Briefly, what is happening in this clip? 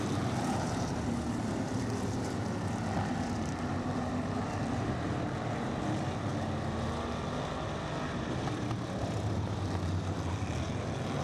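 A pack of sprint cars racing, their V8 engines running loud and continuous at high revs, the engine note wavering up and down as the cars come past and go away.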